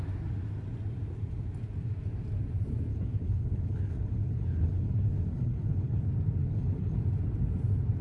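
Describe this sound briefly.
Steady low rumble of a car's engine and tyres on the road, heard from inside the cabin while driving.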